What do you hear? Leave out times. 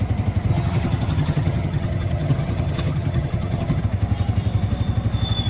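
Autorickshaw's single-cylinder engine running steadily as it drives along, heard from inside the cab.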